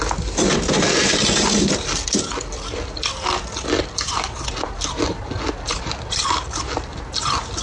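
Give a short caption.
Biting and chewing soft, snow-like freezer frost: a rapid, irregular run of crisp crunches.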